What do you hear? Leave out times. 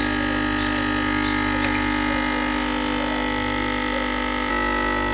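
Nespresso capsule machine's vibratory pump humming steadily while brewing, a stream of coffee running into the cup.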